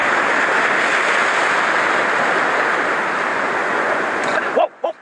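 Ocean surf washing over shoreline rocks: a steady rushing noise that cuts off suddenly near the end.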